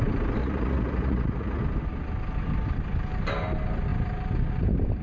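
Diesel engine of a JCB backhoe loader running steadily with a low rumble, and a brief sharper sound about two-thirds of the way in.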